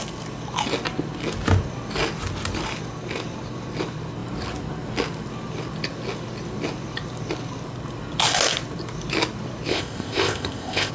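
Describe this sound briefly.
Close-miked biting, crunching and chewing of crispy-coated Salsal fried chicken and raw green onion.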